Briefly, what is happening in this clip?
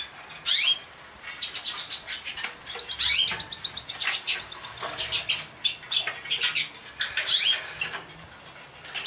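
Caged European goldfinches and canaries chirping and calling, a mix of sharp single notes and short trills on and off throughout.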